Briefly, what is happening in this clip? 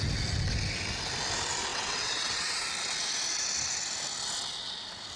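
A WPL D12 RC truck's 7,700 kV brushless motor running at full throttle on a 2S battery, a high whine with tyre noise.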